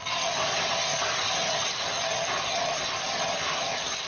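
Hand-cranked ice auger boring through thick lake ice, its blades shaving the ice in a steady grinding scrape that starts abruptly just after the beginning.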